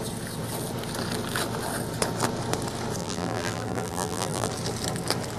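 Double-sided tape being peeled off by hand: faint, irregular crackling and crinkling with scattered small ticks, a few sharper ones about halfway through.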